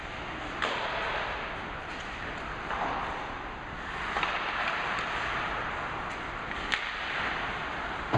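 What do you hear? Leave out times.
Ice hockey play: skate blades scraping the ice in swelling hisses, broken by several sharp clacks of sticks and puck.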